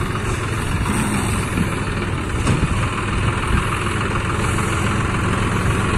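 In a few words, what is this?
tractor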